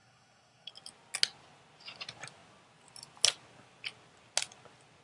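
Small plastic screw-cover pieces being worked off a Chromebook's screen bezel by hand: a few sharp, scattered plastic clicks and a short scratchy patch about two seconds in.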